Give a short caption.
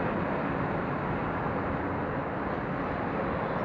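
Cat 349 excavator's diesel engine and hydraulics running under load, a steady drone with a humming tone.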